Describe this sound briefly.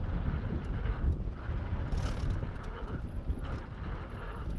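Wind buffeting the microphone of a camera riding on a mountain bike at speed down dirt singletrack. Under it are tyre rumble and frequent clattering knocks as the bike jolts over the trail.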